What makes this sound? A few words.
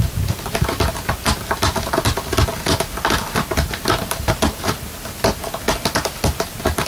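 cat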